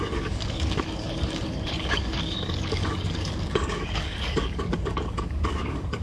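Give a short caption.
A straw stirring crushed ice in a plastic cup of drink, with many small clicks and rattles over a steady low rumble.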